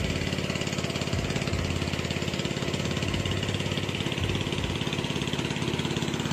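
Engine-driven water pump running loudly and steadily with a fast even firing beat as it pumps a pond nearly dry.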